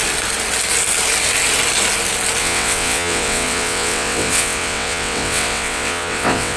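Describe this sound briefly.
Chop suey of chicken liver and vegetables sizzling in a wok over a gas flame as the cornstarch slurry thickens the sauce, with a spatula stirring and scraping.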